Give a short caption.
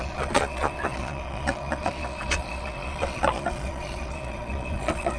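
Backyard hens clucking quietly: a string of short, scattered clucks.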